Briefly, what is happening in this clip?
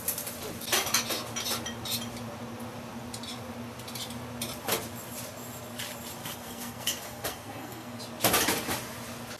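Metal frying pans and a utensil clanking and knocking on a gas range while pasta is cooked, over a steady low hum. The clanks come irregularly.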